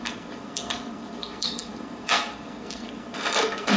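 A rubber balloon stretched over a cell phone, handled in the fingers as air bubbles are worked out of it: scattered short rubbing and clicking noises, with louder sharp ones a little past two seconds in and just before the end.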